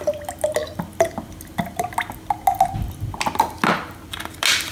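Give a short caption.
Olive oil glugging as it pours from a bottle into a small glass cruet, a run of short gurgling blips.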